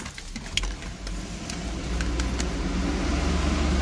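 A low steady rumble that builds over the first two seconds, with a few light clicks near the start.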